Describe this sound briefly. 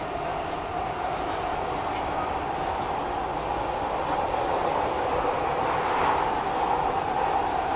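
Dubai Metro train running between stations, heard from inside the carriage.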